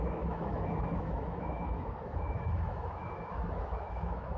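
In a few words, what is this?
vehicle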